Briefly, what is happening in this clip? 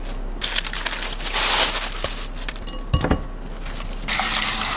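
Kitchen tap running in short spells into a sink, with dishes and utensils clinking and knocking between them.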